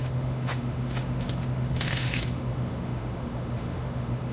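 A few small clicks and a brief scuffing rustle about two seconds in, the handling noise and footsteps of someone walking around with the camera, over a steady low hum.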